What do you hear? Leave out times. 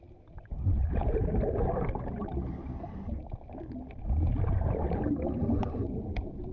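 Underwater, a scuba diver's exhaled breath bubbling out of the regulator in four bursts of gurgling, with quieter water noise between.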